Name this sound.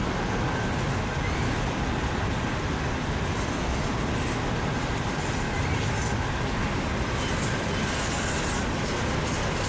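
freight train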